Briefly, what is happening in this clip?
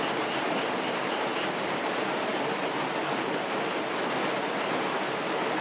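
Heavy rain pouring down steadily, with frogs calling through it.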